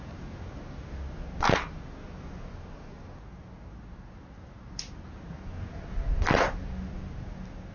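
Two sharp, loud cracks about five seconds apart, with a faint click between them: joints popping during chiropractic adjustments.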